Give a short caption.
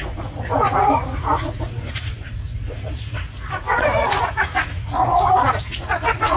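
Short animal calls come and go.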